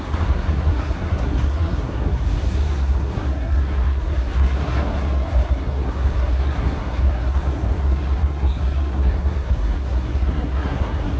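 Freight train of tank cars rolling across a steel girder bridge overhead: a steady low rumble of wheels on rail.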